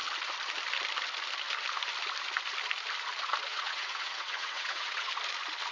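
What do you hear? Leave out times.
A small trickling waterfall splashing steadily into a shallow pool: an even hiss of falling water flecked with the patter of drops.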